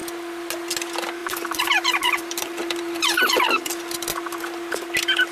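Screwdriver driving a power supply mounting screw into a steel PC case: short bursts of squeaking as the screw turns in its thread, with a few sharp clicks.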